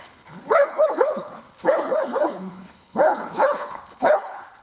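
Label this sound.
dog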